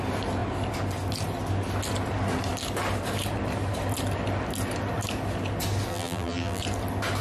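Close-miked eating: a person chewing a mouthful of rice with wet, smacking mouth sounds, while fingers squish and mix rice on a plate. The many short, irregular clicks play over a steady low hum.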